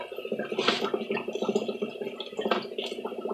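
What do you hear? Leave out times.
Aquarium water sloshing and dripping as it is stirred, with irregular clicks and knocks of handling over a steady hum.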